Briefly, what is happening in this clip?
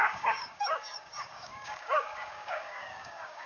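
Hunting dogs barking.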